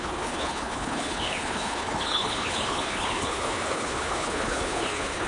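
Steady rushing noise with a few short bird chirps over it.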